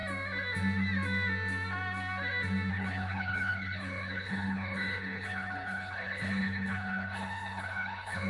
Jinghou St., Wenshan Dist., Taipei City - SoundMap20121128-3
Taipei City, Wenshan District, 集應廟停車場, 28 November 2012